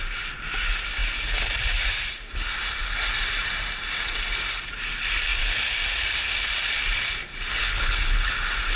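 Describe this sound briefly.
Skis carving turns on firm, freshly groomed corduroy snow.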